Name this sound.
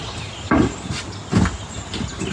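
wood knocks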